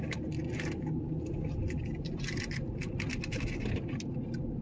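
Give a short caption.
Car interior noise while driving: a steady low rumble of engine and tyres on the road, with frequent light clicks and rattles throughout.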